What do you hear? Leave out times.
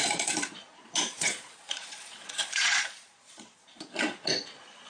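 Steel chain and metal arbor fittings of a plywood clock mainspring winder clinking and rattling as they are unhooked and handled.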